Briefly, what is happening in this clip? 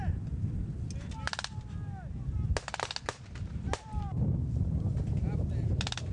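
Blank gunfire from WWII-style rifles and automatic weapons in a mock battle.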